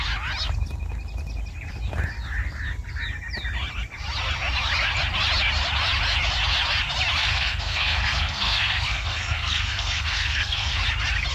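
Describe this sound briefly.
Jungle bush quail calling in a dense, chattering chorus that swells and fades in waves.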